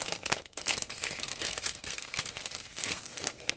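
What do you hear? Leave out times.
Packaging and sticker sheets crinkling and rustling as a sticker order is unwrapped and handled.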